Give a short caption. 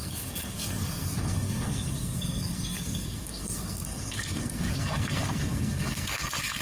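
A hooked fish thrashing at the pond surface as it is hauled in on a bamboo pole and line.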